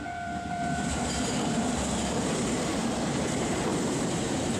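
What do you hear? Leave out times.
Japanese level-crossing warning bell ringing in an even, repeating two-tone pulse.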